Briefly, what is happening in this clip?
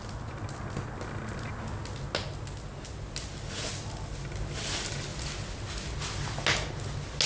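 Wood fire crackling in an open wood-burning stove: many small ticks and snaps.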